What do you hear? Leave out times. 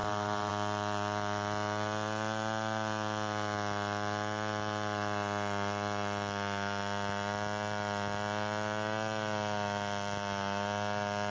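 Stihl 070 two-stroke chainsaw running at full throttle, ripping lengthwise along a coconut log. It holds one steady engine note throughout, which sags slightly a few times as the chain bites under load.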